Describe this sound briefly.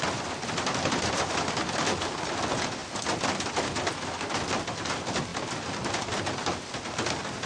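Reflective foil insulation crinkling and crackling in an irregular rush of small clicks as it is handled and pressed flat against a log wall.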